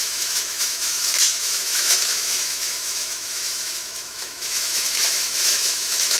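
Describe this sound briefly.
Thin plastic bags rustling and crinkling as they are handled and pulled off a piece of meat.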